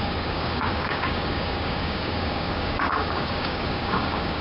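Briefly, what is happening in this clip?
Light clicks and taps of a plastic tube and a roll of tape being handled.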